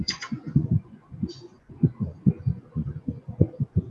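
Muffled typing on a computer keyboard: irregular soft keystrokes, several a second. Two brief, sharper high-pitched sounds come through about a quarter-second and one and a half seconds in.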